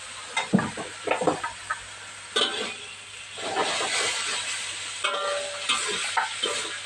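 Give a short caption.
Cooking at a gas stove: a metal spatula and utensils clink, knock and scrape against a wok and pot over a steady sizzling hiss.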